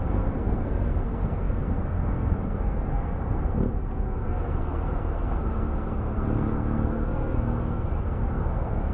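BMW F800GS's 798 cc parallel-twin engine running steadily at road speed under rushing wind noise.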